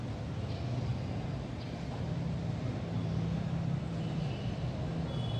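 A steady low rumble, with a few faint, brief high chirps.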